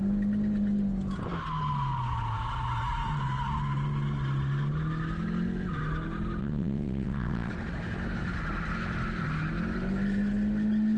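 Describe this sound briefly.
Nissan S13's stock turbocharged SR20DET engine heard from inside the cabin, revving up and down over and over while drifting. The tyres squeal in three long stretches, with fainter squealing in between.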